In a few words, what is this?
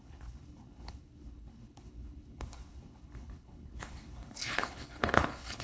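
book page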